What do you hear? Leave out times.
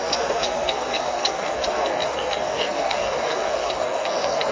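Steady rush of flowing river water, with fast, rhythmic high-pitched insect chirping above it and scattered short bird chirps.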